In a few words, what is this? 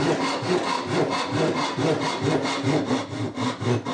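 hand saw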